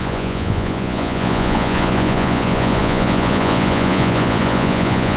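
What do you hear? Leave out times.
Wind buffeting the microphone outdoors on a boat.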